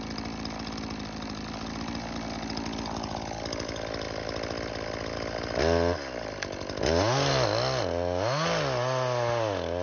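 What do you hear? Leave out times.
Echo CS-4510 two-stroke chainsaw idling steadily.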